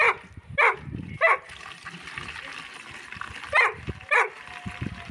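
A dog barks five short, high barks: three in the first second and a half, then two more about four seconds in. Between them, liquid splashes as blue mineral brew is poured from a bucket through a funnel into a plastic jug.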